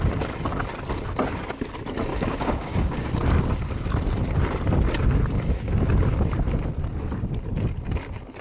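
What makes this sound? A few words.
wind, mountain bike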